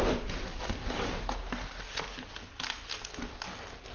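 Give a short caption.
Diamond painting canvas with its glossy protective plastic film rustling and crinkling as it is unrolled and handled.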